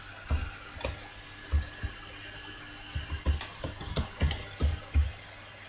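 Computer keyboard being typed on: irregular keystroke clicks, a few spaced ones at first, then quicker bursts of typing from about three seconds in.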